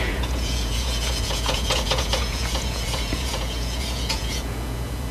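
Wire whisk stirring and scraping thick gravy in a stainless steel saucepan, a faint rhythmic scratching that stops about three-quarters of the way through.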